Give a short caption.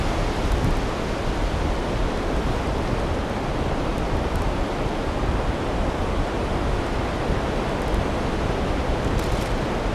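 Steady rush of ocean surf breaking on a beach, with wind rumbling on the microphone.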